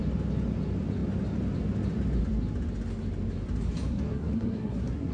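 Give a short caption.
City bus running along the road, heard from inside the cabin: a steady low engine drone with road noise, its pitch drifting up and down as the bus changes speed.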